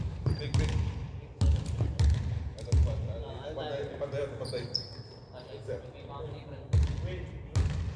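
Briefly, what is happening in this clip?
Basketballs bouncing on a hardwood gym floor, a run of irregular thuds, with indistinct voices talking.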